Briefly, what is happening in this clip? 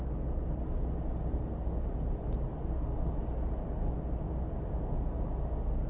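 Steady cabin noise inside a Mazda2 with the 1.5-litre SKYACTIV-D turbodiesel, cruising on the road: a low, even rumble of engine and tyres.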